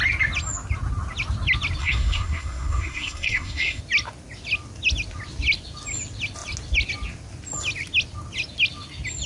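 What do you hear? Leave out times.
Natal spurfowl flock feeding on seed on a wooden log: many quick, irregular pecking taps and soft clucks throughout.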